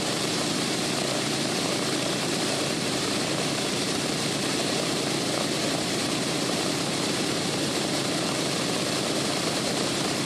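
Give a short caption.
Boeing B-17 Flying Fortress's four Wright R-1820 Cyclone nine-cylinder radial engines running steadily on the ground, propellers turning, with an even engine and propeller drone that does not change in level.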